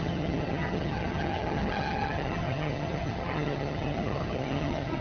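Keikyu 1500 series commuter train running, heard from inside a motor car: steady wheel-on-rail rumble with the tones of its Toyo IGBT-VVVF inverter and traction motors.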